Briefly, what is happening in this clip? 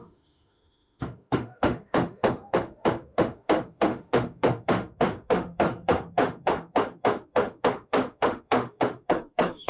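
Meat cleaver chopping raw boneless chicken into mince on a plastic cutting board.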